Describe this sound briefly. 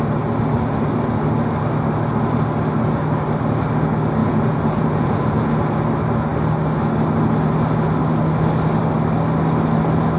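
2016 Chevrolet Corvette Z51's 6.2-litre LT1 V8 cruising steadily in fourth gear at about 2,000 rpm, a steady low drone over road and tyre noise, heard from inside the cabin.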